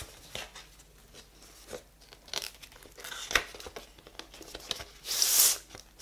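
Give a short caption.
Paper lyric sheets and record sleeves being handled.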